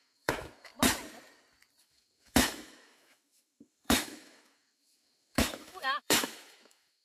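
A metal hoe chopping into stony earth: about seven sharp, separate blows at irregular intervals.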